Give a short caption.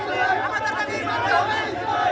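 A crowd of men shouting and talking over one another, a steady mass of overlapping voices with no single speaker standing out.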